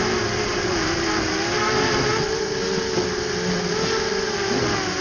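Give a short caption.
A hexacopter's brushless motors and propellers whining in flight, picked up by the onboard camera, with the pitch rising and falling as the throttle changes, over a steady high tone.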